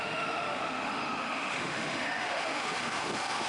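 Twin-engine jet airliner on final approach, its engines a steady rushing noise with a thin high whine, growing a little louder in the second half as it nears.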